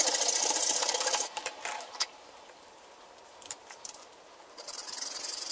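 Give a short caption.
Small bow-frame hand saw cutting through thin wood with quick back-and-forth strokes.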